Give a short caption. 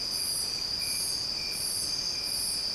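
Night insects calling: a faint steady high trill.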